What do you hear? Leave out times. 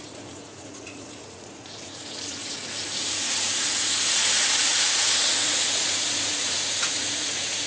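Duck breasts sizzling in a hot stainless steel frying pan.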